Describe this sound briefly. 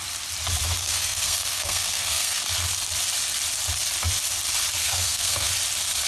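Strips of nopales (prickly pear pads) sizzling in hot olive oil in a non-stick frying pan.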